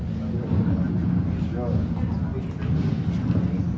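Crowd chatter in a large gallery: many visitors talking at once, a steady murmur with now and then a single voice rising out of it, no words clear.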